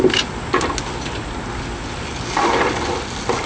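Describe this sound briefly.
A few sharp clacks and knocks.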